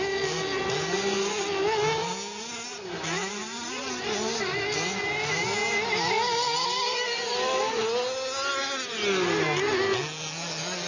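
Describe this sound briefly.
Several nitro RC off-road buggies racing, their small two-stroke glow engines whining together. Each engine's pitch rises and falls over and over as it revs up and backs off.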